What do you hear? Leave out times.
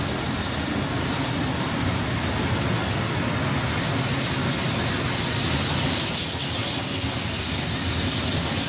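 A train of open freight wagons rolling past close alongside: a steady rumble of steel wheels on rail with a continuous high-pitched hiss over it.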